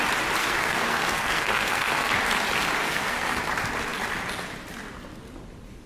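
Concert audience applauding, dying away about four and a half seconds in to leave a quiet hall.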